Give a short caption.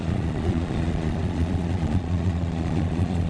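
Massey Ferguson 310 combine harvester's engine and threshing machinery running steadily under load while harvesting. Its loudness steps up and down a few times.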